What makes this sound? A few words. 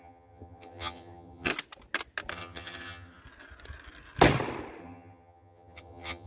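bang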